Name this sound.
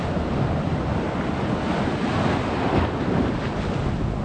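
ocean waves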